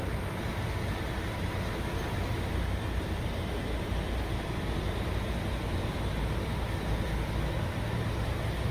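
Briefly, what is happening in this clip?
Scania R 560's 16-litre V8 diesel idling steadily, heard close to the truck's cab and front.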